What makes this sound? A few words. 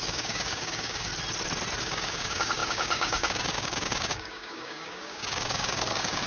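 whetstone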